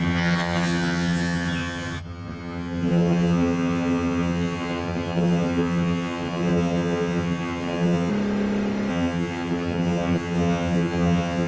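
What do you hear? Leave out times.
Jeep Wrangler JK's 3.6-litre V6 through an aftermarket Magnaflow exhaust, revved with the throttle pedal.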